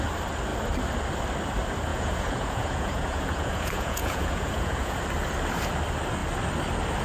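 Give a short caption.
Steady outdoor background hiss with a continuous high chirring of insects.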